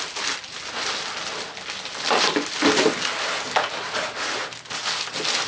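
Clear plastic wrapping crinkling and rustling as a bagged machine is pulled out of its box, with moulded pulp packaging blocks shifting and knocking against cardboard. The crackling comes in irregular handling noises, louder around two and a half and three and a half seconds in.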